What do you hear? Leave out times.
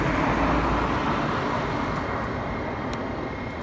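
Boeing E-3A Sentry's four TF33 turbofan engines running as the aircraft moves along the airfield at a distance.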